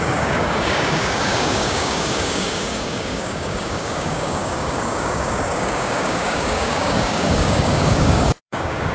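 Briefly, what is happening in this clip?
Ocean surf breaking on the beach, with wind buffeting the microphone.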